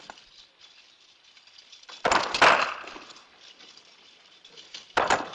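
Sledgehammers striking rocks: a quick run of sharp blows about two seconds in, and another blow just before the end.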